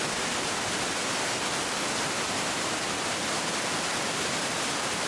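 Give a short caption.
Amicalola Falls, a tall cascading waterfall, pouring down rock ledges: a loud, steady rush of falling and splashing water that never lets up.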